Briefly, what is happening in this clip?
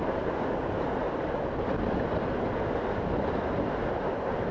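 Motorcycle cruising at a steady speed: an even rush of wind and road noise over the running engine, with no revving or gear changes.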